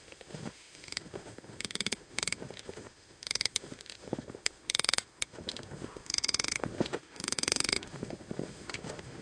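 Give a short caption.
Hammer driving nails into the plywood panels of a speaker box.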